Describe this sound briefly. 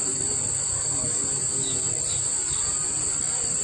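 Steady high-pitched insect chorus trilling without a break.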